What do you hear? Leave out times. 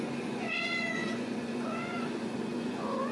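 Ragdoll kittens meowing.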